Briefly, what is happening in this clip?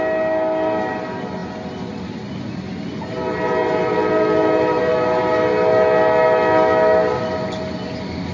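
Diesel locomotive air horn sounding a chord of several tones in separate blasts.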